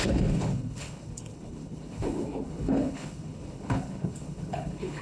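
A loud thump, then a few softer knocks and a sharp click: household handling noise such as a door or objects being moved and set down.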